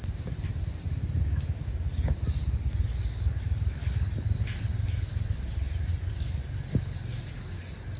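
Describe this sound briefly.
Steady high-pitched chorus of insects such as crickets, faint throughout.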